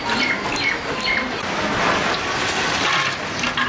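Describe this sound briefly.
Oil sizzling in a large aluminium biryani pot over a wood fire.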